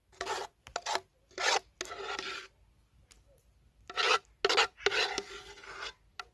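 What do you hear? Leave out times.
A metal spoon scraping thick milk porridge from the sides of a metal cooking pot and knocking it off onto metal plates. It comes in four rasping bouts with short clinks, and the pauses between them are quiet.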